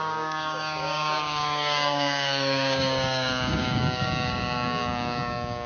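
The two-stroke 30cc gas engine and propeller of a Hangar 9 Spitfire radio-controlled model plane on a fast low pass. The steady engine note drops in pitch as the plane goes by, loudest about three and a half seconds in, then fades near the end.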